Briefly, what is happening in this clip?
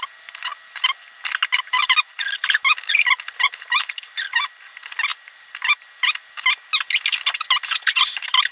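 Candy wrappers crinkling and crackling in a dense, long run of small sharp clicks.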